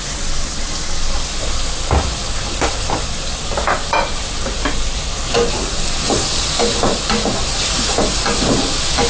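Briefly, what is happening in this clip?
Pork and tofu sizzling in oil in a non-stick wok, being stir-fried with a wooden spatula that clicks and scrapes against the pan.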